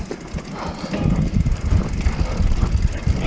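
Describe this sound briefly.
Mountain bike riding down a rocky dirt singletrack: a steady rush of wind on the microphone.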